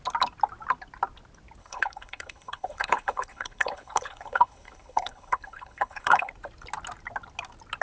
Lithuania, Utena, stream in rift
small iced river, but theres some opening/rift which strangely reverberate stream sound